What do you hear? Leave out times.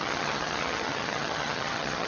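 Steady rain falling, an even, unbroken hiss that neither swells nor fades.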